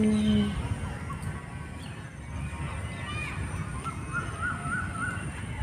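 Birds calling faintly, with a quick run of short rising-and-falling notes about three and a half to four and a half seconds in. A steady held hum dies away just under half a second in.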